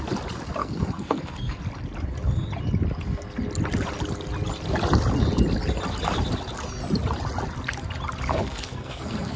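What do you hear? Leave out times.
Kayak paddling on choppy water: paddle blades dipping and splashing in an uneven rhythm, with water lapping against the plastic hull.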